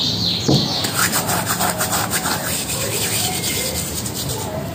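Dried thyme leaves rubbed and crumbled between the palms over a bowl of flour, a dry rasping rustle that runs for about four seconds. A single sharp knock comes just before the rubbing starts.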